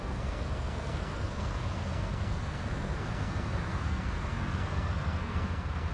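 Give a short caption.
Steady traffic noise from a busy multi-lane road: cars, vans and motorcycles passing, with a strong low rumble.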